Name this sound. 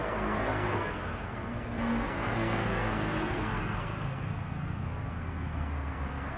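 vehicle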